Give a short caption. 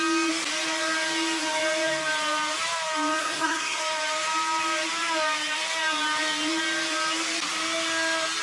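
Makita plunge router running as it routes a rebate into the timber benchtop, its whine wavering slightly under load.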